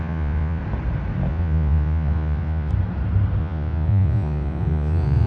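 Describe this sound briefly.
Cars running and driving through a parking lot over a steady low rumble.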